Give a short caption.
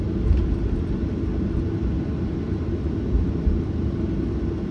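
Cabin noise of a Boeing 737-800 heard from a window seat.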